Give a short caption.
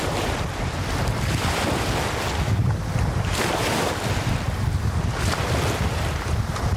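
Small freshwater lake waves breaking and washing up a sandy beach.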